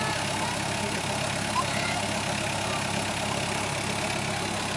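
A steady low engine-like hum, unchanging like an engine idling, with a few faint short high chirps.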